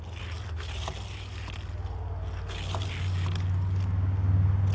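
A few light clicks and scrapes of a diecast toy car being handled and set on plastic track on a wooden table, over a low steady hum that grows gradually louder.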